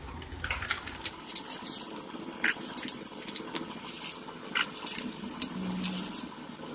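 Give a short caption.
Dog eating kibble from a food dispenser's tray, with irregular crunching and wet licking in short clusters and, later, many small clicks.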